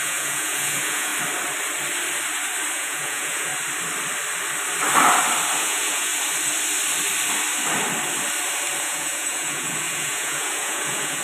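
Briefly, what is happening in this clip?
Electric marble floor grinding machine running steadily.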